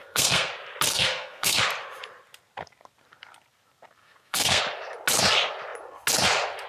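Six suppressed 5.56 rifle shots from an 11.5-inch AR fitted with a full-size B&T SRBS 556 reduced-back-pressure suppressor, fired in two strings of three with a pause between, heard from 10 to 15 yards off the gun. Each shot has a deep, thuddy tone rather than a crack, and a short echoing tail.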